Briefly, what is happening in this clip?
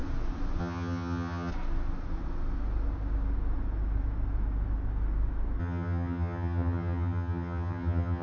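Steelworks converter-hall noise heard from high under the roof: a heavy low rumble with a steady hum.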